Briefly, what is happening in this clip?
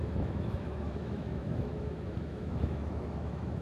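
Steady low outdoor rumble of an airfield apron, with faint voices of people nearby.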